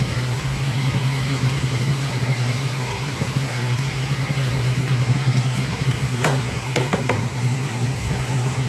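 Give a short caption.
Chopped onions sizzling in hot oil in a pot, stirred with a wooden spoon, over a steady low hum.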